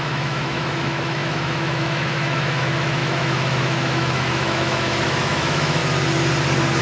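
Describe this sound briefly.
Rebuilt EMD SD70ACu helper locomotives pushing a loaded coal train upgrade with their diesel engines at full throttle, a steady heavy drone that grows louder as they approach, over the rumble of the loaded coal hoppers rolling past.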